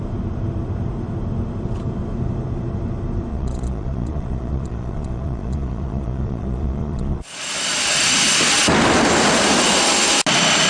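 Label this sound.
car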